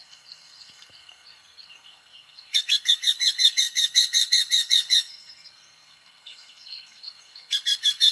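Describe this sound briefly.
Woodpecker calling.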